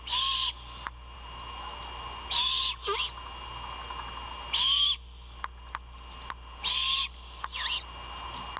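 Great horned owlet giving its raspy, hissing begging screech, four calls about two seconds apart, with fainter wavering calls after two of them. This is the young owl's call for food. Scattered sharp ticks fall between the calls.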